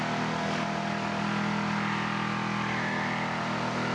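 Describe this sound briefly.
A steady, low mechanical drone at an even pitch, like a motor running.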